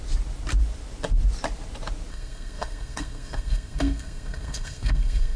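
Panini Contenders football trading cards being handled and flipped through by hand: scattered sharp clicks and light snaps as cards are slid off the stack, with a few dull thumps from the handling.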